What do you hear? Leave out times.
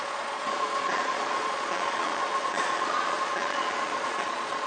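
Large heavy-duty lathe running as it turns a steel workpiece: a steady machine whine over a broad mechanical noise, with scattered sharp ticks.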